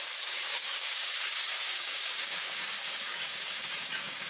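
Boiled lentils (dal) poured into hot oil tempered with cumin, dry chilli, bay leaf and cooked tomato, sizzling hard at first and slowly dying down.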